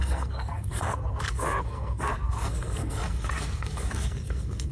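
French bulldog puppy chewing on something, a run of small irregular crunches and clicks.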